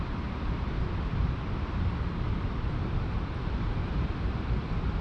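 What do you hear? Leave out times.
Steady rush of water pouring from the dam's turbine outflow and spillway gates.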